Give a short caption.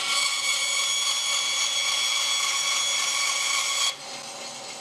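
Bandsaw running.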